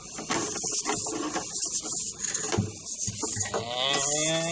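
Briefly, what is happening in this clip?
Sewer inspection camera and its push cable being pulled back through the pipe, rubbing and scraping with scattered clicks.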